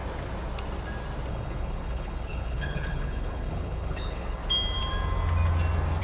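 Soft ringing chime notes at several different pitches, scattered and each held about a second, over a low steady hum.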